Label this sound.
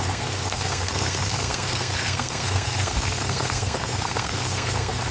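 frying pan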